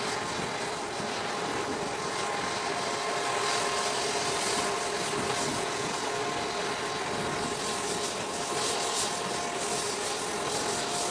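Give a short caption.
Steady machinery drone: an even rushing noise with several constant humming tones that never rise or fall.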